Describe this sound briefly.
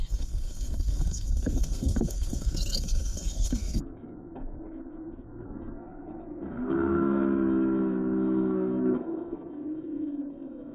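Water sloshing and splashing close around a small paddle boat as a wooden paddle is worked, with sharp knocks of the paddle against the hull.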